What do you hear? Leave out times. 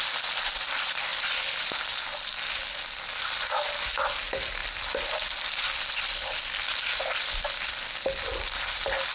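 Shredded pork sizzling in hot oil in a wok while a wooden spatula stirs and scrapes it: a steady frying hiss with irregular scraping strokes.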